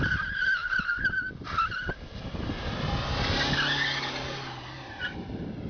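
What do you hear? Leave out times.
Opel Vectra driven hard, its tyres squealing in about five long screeches over the rumble of the car.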